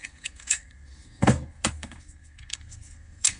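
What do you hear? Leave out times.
Screwdriver and plastic parts of an Ulka EP5 vibration pump being worked apart and handled on a stainless steel table: scattered small clicks and scrapes.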